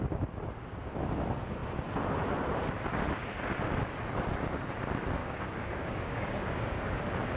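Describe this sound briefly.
Wind rushing over the microphone of a Triumph Tiger 800 XRx motorcycle riding at road speed, gusting louder at times, with the bike's engine and tyres running underneath.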